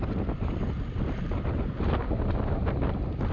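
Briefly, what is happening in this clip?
Wind buffeting the microphone of a camera on a mountain bike ridden at speed, with frequent small clicks and rattles from the bike over rough ground.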